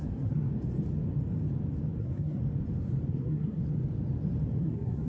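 Steady low rumble of a car travelling at motorway speed, heard from inside the cabin: road and tyre noise with the engine underneath.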